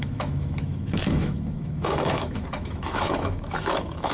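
Irregular small clicks, taps and scrapes of craft pieces and tools being handled on a tabletop, with the sharpest click near the end, over a steady low hum.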